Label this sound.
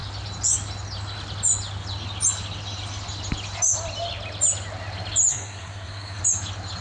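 bird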